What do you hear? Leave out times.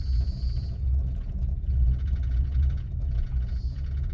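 Steady low rumble inside a moving gondola cabin with open windows.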